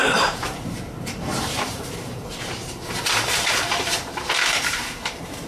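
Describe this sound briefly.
Tobu Railway commuter train running along the track, heard from the driver's cab: a steady running noise broken by loud metallic clanks and rattles.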